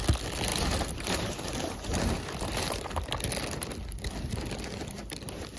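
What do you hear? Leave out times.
A thin plastic bag crinkling and rustling in irregular bursts as a guinea pig noses through the greens inside it, with the crunch of its chewing.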